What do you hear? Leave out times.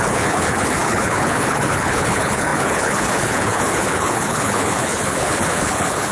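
Pressure washer jet spraying water onto a concrete driveway and kerb: a steady, even hiss of spray.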